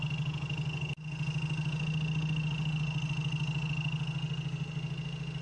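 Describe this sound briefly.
Yamaha Mio scooter's single-cylinder four-stroke engine idling, with a toy plastic whistle pushed into the engine's breather hose. The breather air keeps the whistle sounding one steady high note over the pulsing idle, like a cricket. It does not get any louder.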